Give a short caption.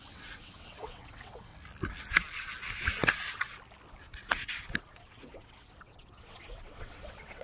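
Uneven splashing and scraping noise with scattered sharp knocks, louder in several short spells.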